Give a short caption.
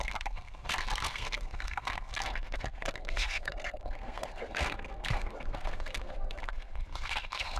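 Water sloshing and splashing right at a camera strapped to a swimming Weimaraner as it paddles and wades through reeds, with many short sharp clicks and scrapes as reed stalks brush past.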